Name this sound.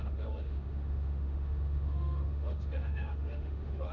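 truck engine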